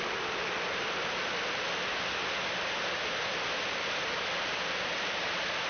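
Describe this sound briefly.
DJI Phantom 2 quadcopter's propellers and motors in flight, picked up by the camera on the drone as a loud, steady rushing hiss over a low hum.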